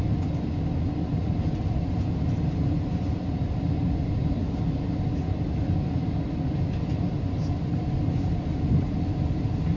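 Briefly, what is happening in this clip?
Steady low rumble inside a passenger train car as it rides along the tracks.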